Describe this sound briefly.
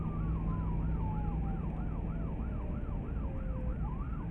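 Emergency vehicle sirens running two tones at once.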